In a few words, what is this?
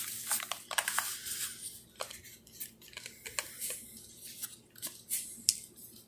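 packaging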